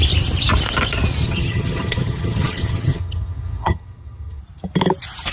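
Small birds chirping over a low rumbling noise, which stops a little before three and a half seconds in. Then a single sharp, loud knock as a mug is set down on a wooden stump, followed by a few softer knocks.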